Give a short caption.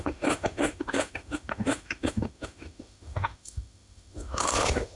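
Close-miked mukbang eating: crisp crunching and biting, many quick small crunches.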